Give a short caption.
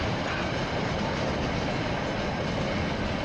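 KiwiRail freight train of container wagons rolling past.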